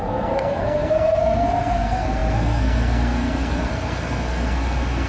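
Blower motor of a 121-key Decap dance organ starting up: a whine that rises in pitch over the first two seconds and then holds steady, over a low hum.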